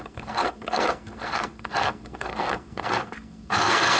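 Small plastic mini sewing machine worked slowly by its handwheel, its needle mechanism rasping about twice a second as it tries to stitch heavy V69 thread top and bottom, which it does not handle. Near the end comes one much louder harsh rasp lasting under a second.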